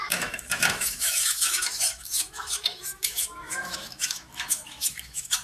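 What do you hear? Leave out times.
Coil spring whisk beating milk and cheese in an aluminium saucepan.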